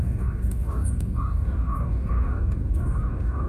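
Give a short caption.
Animal calls.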